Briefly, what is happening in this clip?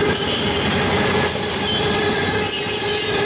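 Freight train tank cars rolling past on a curve, their wheels squealing steadily against the rails over a continuous rumble and occasional clatter of the wheels.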